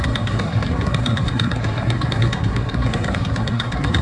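Ashford Elizabeth 2 spinning wheel running under steady treadling, its flyer and bobbin whirring with a rapid, even ticking over a low hum as yarn is drawn on.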